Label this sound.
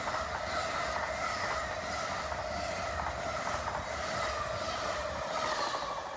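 train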